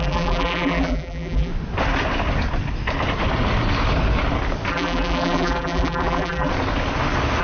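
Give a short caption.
Heavy wind rush and buffeting on a moving camera's microphone while riding a rough dirt trail, with rumbling and knocks from the ride. It dips briefly several times, with sharp knocks here and there.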